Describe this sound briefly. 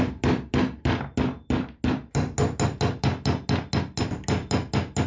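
Restored hand drill's gear train being cranked.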